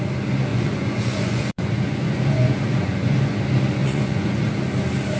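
A steady low machine hum with a few level low tones over a faint even hiss, cut off for an instant a little under two seconds in.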